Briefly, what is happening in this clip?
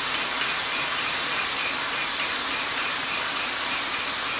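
Steady hiss of steam from a 1/5-scale live-steam model of the Swiss 3/5 locomotive no. 705, running with its driving wheels turning on rollers, with a faint even ticking through it.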